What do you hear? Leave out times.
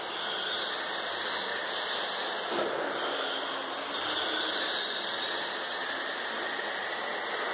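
Radio-controlled touring car running laps on a carpet track: a continuous motor and drivetrain whine that rises and falls as the car accelerates and brakes through the corners, over a steady rush.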